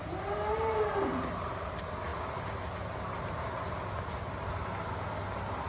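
A cow gives one short moo, about a second long, rising and then falling in pitch near the start. Under it runs a steady background noise.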